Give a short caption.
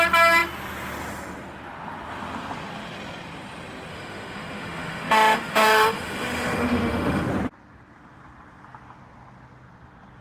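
Semi-trucks driving past, engines and tyres running, with air horn blasts.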